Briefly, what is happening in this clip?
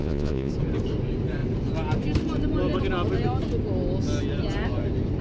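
Steady low rumble of an airliner cabin, engine and airflow noise, with people's voices chatting over it.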